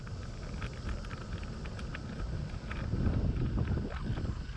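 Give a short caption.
Wind rumble on the microphone and road noise while riding a bicycle.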